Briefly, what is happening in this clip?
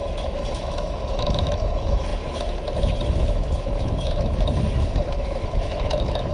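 Bicycle rolling over stone paving, with rapid faint ticking and rattling from the bike over a steady low rumble and a faint steady hum.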